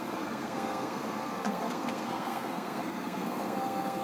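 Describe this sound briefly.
JCB 3DX backhoe loader's diesel engine running steadily with a constant hydraulic whine as the operator works the backhoe arm to shift the machine on the truck bed.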